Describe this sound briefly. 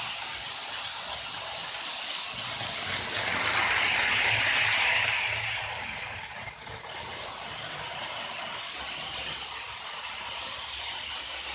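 Märklin H0-scale ICE 2 model train running over the layout's track.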